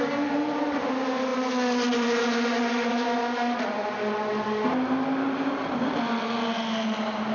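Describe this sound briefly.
Racing car engines at high revs as several GT race cars pass in succession, one after another. The engine pitch climbs and drops sharply with gear changes.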